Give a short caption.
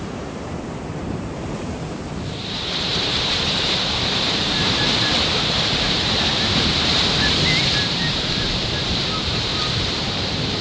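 Ocean surf breaking and washing over rocks, with wind buffeting the microphone.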